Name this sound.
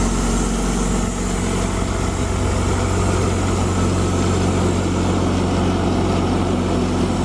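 diesel engine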